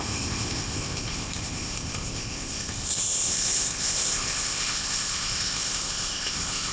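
Chopped tomatoes sizzling in hot oil with fried onions and spices on a tava over a wood fire as they are tipped in. The sizzle grows louder about three seconds in, with a brief knock near the end.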